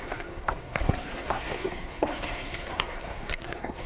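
Soft chewing of a mouthful of food, with scattered small clicks.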